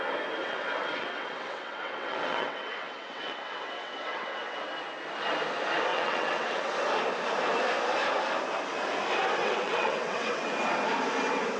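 Jet engines of an Airbus A320-family twin-engine airliner climbing out after takeoff: a steady roar with a thin high whine that slowly falls in pitch. It grows louder about five seconds in.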